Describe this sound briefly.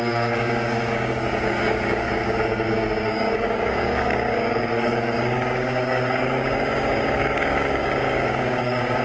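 Small multirotor drone's electric motors and propellers running steadily, heard close from the camera it carries, as a stack of tones that drift slowly up and down in pitch as the motor speeds change.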